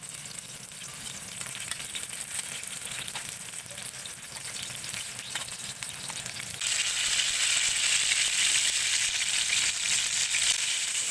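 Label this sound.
frying food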